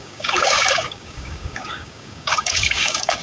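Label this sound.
fish splashing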